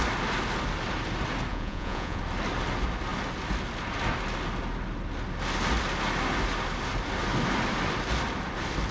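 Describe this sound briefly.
Heavy thunderstorm downpour beating on a moving car's roof and windshield, with gusting wind, heard from inside the cabin over the low rumble of the car.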